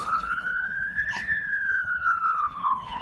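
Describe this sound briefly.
Emergency vehicle sirens.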